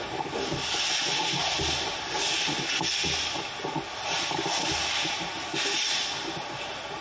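Two jiu-jitsu grapplers in gis moving on the mats: cloth rustling and scuffing in repeated noisy bursts, with a short thump about two and a half seconds in.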